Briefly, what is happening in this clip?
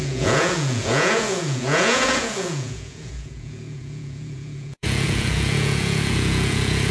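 2021 Yamaha MT-09 SP's inline-three engine, breathing through a freshly installed Akrapovic Racing Line carbon exhaust, fires up and idles.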